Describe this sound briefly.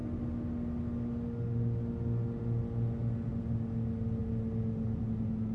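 The Lake Renegade amphibian's pylon-mounted pusher piston engine and propeller drone steadily in flight.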